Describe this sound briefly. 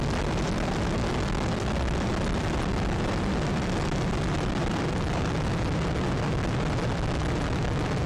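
Long March 2C rocket lifting off, its four-engine first stage giving a continuous deep roar that holds steady and loud as the rocket climbs away.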